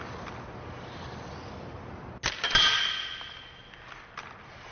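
A steady rushing hiss. About two and a half seconds in, a sharp double hit is followed by a bright metallic ring that fades over about a second.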